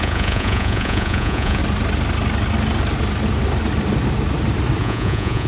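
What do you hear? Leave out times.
Swaraj 855 tractor's three-cylinder diesel engine running steadily under load while its rear PTO-driven implement whirs and throws wet muck.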